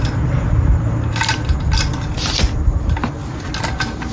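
A handful of separate light metallic clicks as a timing chain is fitted into a scooter engine's crankcase half, its links and the parts around it tapping against the case.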